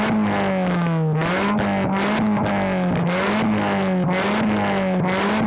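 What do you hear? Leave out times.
Fifth-generation Honda Prelude's exhaust, recorded at its large aftermarket-style tip, as the engine is revved in repeated blips.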